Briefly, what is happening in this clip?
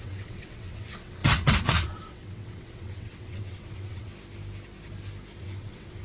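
Fan brush scrubbing and blending acrylic paint on canvas, a faint scratchy brushing.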